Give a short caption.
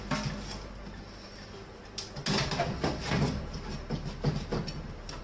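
Modular power-supply cables being handled and pushed through a PC case: irregular rustling with scattered clicks and light knocks, coming in short clusters.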